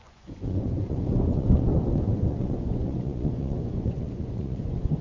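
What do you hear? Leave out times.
Rain falling steadily.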